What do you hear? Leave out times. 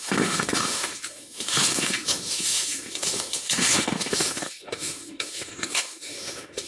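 Hands mixing a wet batter of chopped vegetables, rice flour and water in a stainless-steel bowl: an uneven run of squishing and scraping noises against the bowl.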